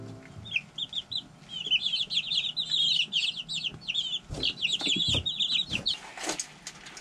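Young chicks in a brooder peeping: a dense run of short, high cheeps from several birds, with a few sharp knocks near the end.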